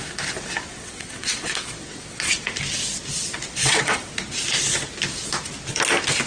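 Creased sheet of paper rustling and crinkling as it is folded over and pressed flat by hand, in short scattered rustles, with a louder crinkle a little past halfway.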